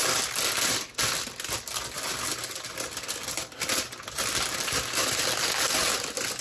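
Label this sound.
plastic wrap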